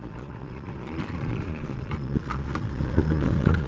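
Wheeled suitcases rolling over asphalt, a low rumble with a few sharp clicks and clacks, mixed with footsteps.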